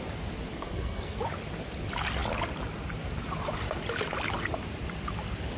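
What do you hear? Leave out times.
Riverbank ambience: a steady high insect trill runs throughout over a soft wash of background noise.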